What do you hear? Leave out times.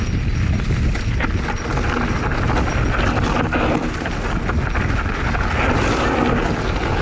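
Mountain bike rolling fast down a rocky dirt singletrack: tyres crunching over dirt and stones, and the bike and its handlebar bags rattling with each bump, under a steady rumble of wind on the helmet microphone.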